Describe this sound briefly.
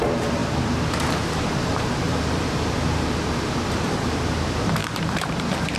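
Plastic vacuum-pack wrapping crinkling and rustling as raw beef short ribs are pulled out and handled with gloved hands.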